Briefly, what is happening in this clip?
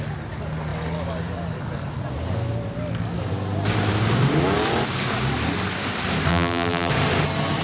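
Off-road 4WD vehicles' engines revving hard, the pitch rising and falling again and again as they climb dirt banks and plough through mud. The sound changes abruptly several times between short clips.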